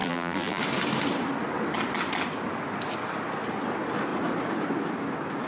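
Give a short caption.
Paintball markers firing in quick rapid bursts of sharp cracks.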